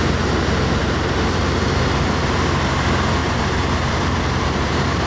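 Light aircraft's engine and propeller running steadily in cruise, heard from inside the cockpit as an even drone with airflow noise.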